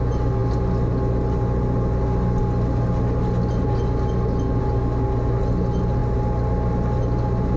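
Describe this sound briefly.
Farm tractor engine running steadily under load, with a low, even hum, while it drives and pulls a PTO-driven rotary hay rake. It is picked up close to the engine from the tractor's hood.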